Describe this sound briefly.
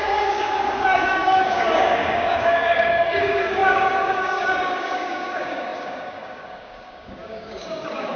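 Futsal ball being kicked and bouncing on a sports-hall floor, the knocks echoing in the large hall, with players calling out.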